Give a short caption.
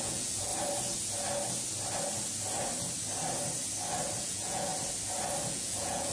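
Graco airless paint sprayer gun hissing as it sprays paint.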